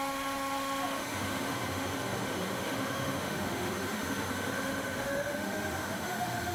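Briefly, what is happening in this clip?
Pro Light CNC mill cutting machinable wax: a steady motor whine.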